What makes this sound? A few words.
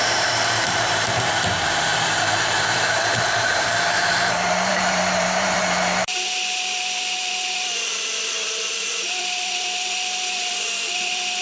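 band saw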